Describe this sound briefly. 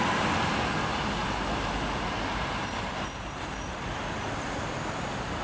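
NABI 40-SFW city bus driving away up a busy street, its engine and road noise slowly fading into the surrounding traffic.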